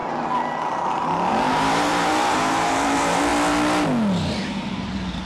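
Car engine under hard acceleration: its pitch climbs, holds steady at full throttle, then falls away about four seconds in. The sound cuts off abruptly near the end.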